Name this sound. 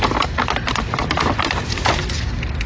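bird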